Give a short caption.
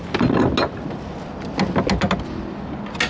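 Hand tools clinking and knocking on the metal parts of an anchor windlass as it is taken apart.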